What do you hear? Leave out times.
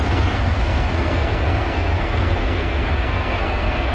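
Boeing 737 jet engines spooling up to takeoff power.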